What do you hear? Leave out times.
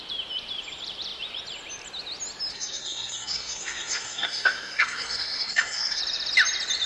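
Several songbirds singing at once, with overlapping chirps, whistles and fast trills of repeated notes.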